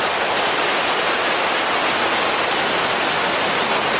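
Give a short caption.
Steady rushing of a rain-swollen creek flowing hard.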